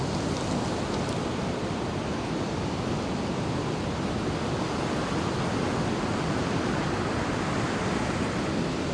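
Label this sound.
surf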